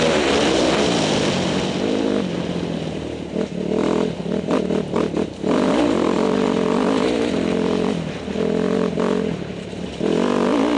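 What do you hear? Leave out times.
Off-road motorcycle engine revving up and down over and over as it is ridden along a rough trail, its pitch rising and falling with the throttle. Knocks and rattles come from the ride over bumps.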